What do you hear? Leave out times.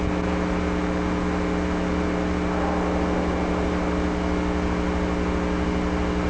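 Steady electrical mains hum over hiss on the recording's audio track, with a few faint clicks.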